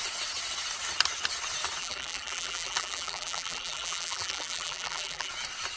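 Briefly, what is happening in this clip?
Radio-controlled car's drivetrain, its motor and gears whirring steadily as it drives over dirt and grass.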